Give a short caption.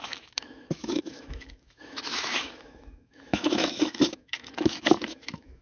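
A hand scoop digging into dry, stony soil.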